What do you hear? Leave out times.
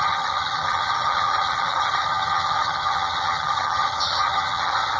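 Sound-equipped HO scale GE ES44AC model locomotive playing its diesel engine sound through its small onboard speaker.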